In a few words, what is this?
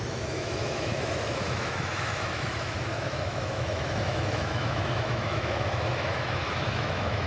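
jet engine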